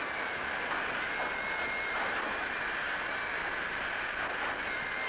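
Passenger train running, with a steady rattling rumble from the carriage. Near the end, shrill high-pitched calls, like children crying out, rise over the train noise.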